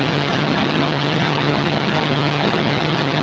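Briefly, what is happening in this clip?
Virgin River flowing: a steady, even rush of moving water.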